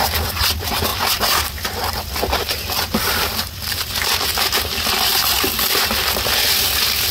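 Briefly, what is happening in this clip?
Soapy sponges squeezed and rubbed in a thick dish soap and baking soda lather.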